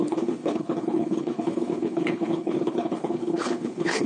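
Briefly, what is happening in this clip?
Scattered light clicks at irregular intervals from a computer being worked by hand, over a steady low hum.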